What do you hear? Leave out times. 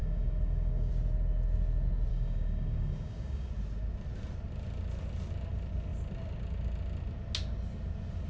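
MAN Lion's City city bus heard from inside the cabin.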